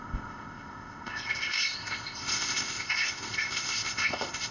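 Steel chain rattling and clinking as it is handled at an engine hoist, with one sharper metal clank early on and a steady run of jangling through the second half.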